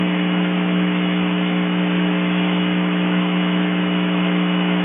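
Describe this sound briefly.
Steady electrical mains-type hum with an even hiss, unchanging in pitch and level.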